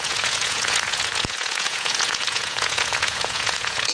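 Spice paste of ginger, garlic, green chilli and cumin frying in hot mustard oil, with red chilli powder freshly added: a steady sizzle full of small crackles, with a sharper pop about one and a half seconds in and another near the end.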